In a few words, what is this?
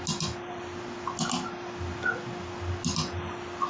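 clicks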